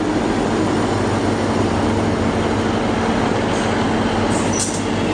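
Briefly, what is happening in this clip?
ScotRail Class 158 diesel multiple unit running along the platform: a steady diesel drone with wheel and rail noise.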